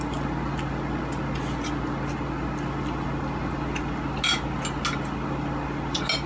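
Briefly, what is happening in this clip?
Spoons and forks clinking and scraping against plates as food is scooped up.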